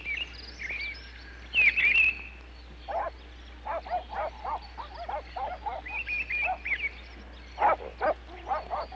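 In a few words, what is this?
animal calls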